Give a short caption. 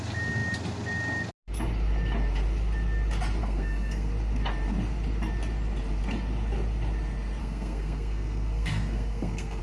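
Heavy-equipment backup alarm sounding steady, evenly spaced high beeps over a running diesel engine, with a few metallic clanks.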